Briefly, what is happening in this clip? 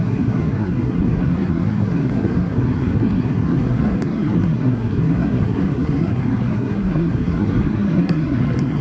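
Boeing 737-800 heard from inside the cabin over the wing during landing: a steady low rumble of engines and airflow, through the last moments of the approach, the touchdown and the rollout down the runway with the ground spoilers up.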